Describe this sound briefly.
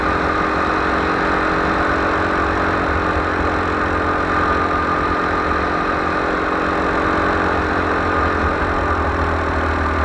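Go-kart engine running under way, heard from the kart itself.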